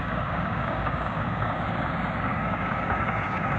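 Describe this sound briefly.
SD13 crawler bulldozer's diesel engine running steadily as it works, a constant low rumble with a faint steady high whine over it.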